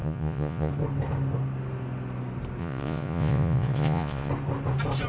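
BMW M340i's turbocharged straight-six, burble-tuned and running on E85, heard from inside the cabin: the engine comes off throttle into a string of exhaust pops and crackles, then pulls again with a steady note for about a second near the middle.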